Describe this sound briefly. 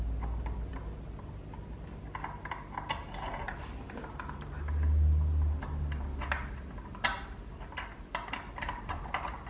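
Irregular small clicks and taps of a screwdriver and metal lift-arm parts being fitted to a toy bulldozer, coming in clusters with pauses between, over a low steady hum.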